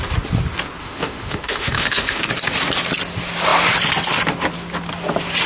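A glass pane being slid into the channels of lead came on a wooden bench: glass scraping and rubbing against the lead, with dull knocks at first and scattered light clicks, and a longer rasping rub about three and a half seconds in.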